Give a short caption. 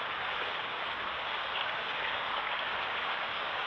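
River water flowing steadily past the bank, a continuous even rush of water.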